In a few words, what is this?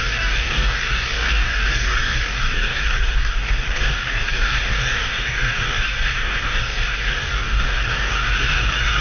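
drift trike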